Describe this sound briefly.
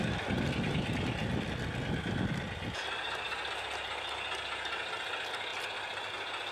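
Simulated Class 03 diesel shunter engine from a DigiSound sound card, played through the small speaker of a Gauge 1 model locomotive. It runs steadily while the model works a loaded train up a steep gradient.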